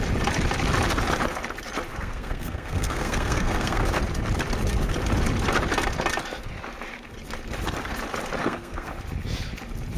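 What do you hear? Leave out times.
Mountain bike ridden over a rough dirt and gravel trail, heard from the rider's camera: continuous tyre and wind noise with the rattle and knocks of the bike over bumps.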